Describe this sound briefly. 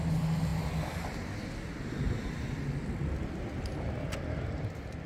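City street traffic.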